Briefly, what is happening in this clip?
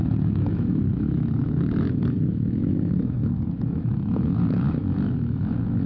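Motocross bikes racing on a muddy dirt track: the engines run hard, with the pitch rising and falling as the riders open and close the throttle, and more than one bike heard at once.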